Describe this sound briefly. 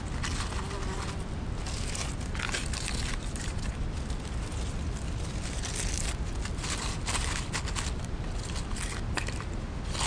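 Dry birch bark crinkling and tearing in the hands as it is pulled apart and stuffed into a split-log stove as tinder.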